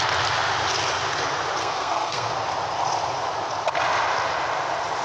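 Roller skate wheels rolling over a hard sports-hall floor: a steady rolling hiss, with a few sharp clacks of skates striking the floor, the loudest about four seconds in.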